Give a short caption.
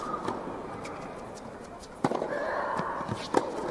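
Tennis rally.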